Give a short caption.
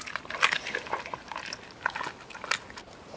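Weimaraner crunching and chewing raw food in a stainless steel bowl, with many short, sharp crunches and bites.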